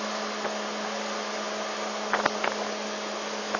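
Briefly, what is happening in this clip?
Honda PCX150 scooter's single-cylinder engine running at a steady cruise under a haze of wind and road noise.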